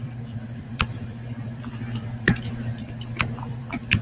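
Stylus tapping on a touchscreen while handwriting: four sharp, separate clicks spread over the few seconds, with a few fainter ticks between them, over a faint steady low hum.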